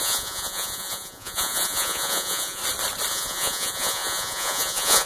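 Tissue paper rustling and crinkling as it is handled and pulled apart, with a slightly louder crackle near the end.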